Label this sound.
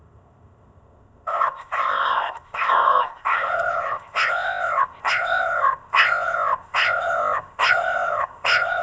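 dog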